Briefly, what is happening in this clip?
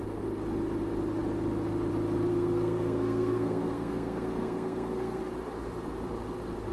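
2008 BMW R1200RT's air/oil-cooled boxer-twin engine running under way, heard from the rider's seat.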